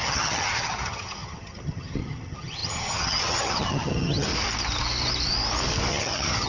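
Electric motor of an RC touring car, an old, well-worn Reedy 3300kv sensorless brushless motor on 3S, whining as the car is driven hard, its pitch rising and falling again and again with the throttle from about two seconds in.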